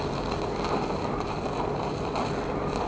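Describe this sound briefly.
Stick (shielded metal arc) welding at 60 amps with a 2.6 mm electrode on 3 mm steel plate: the arc crackles steadily through a long continuous bead.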